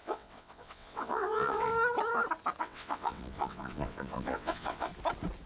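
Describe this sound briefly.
Chickens feeding: many quick, sharp pecking taps, with clucking calls now and then.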